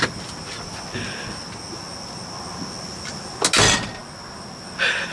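Crickets trilling steadily at one high pitch, with a few light clicks near the start and one loud, sharp burst of noise a little under four seconds in, followed by a smaller one about a second later.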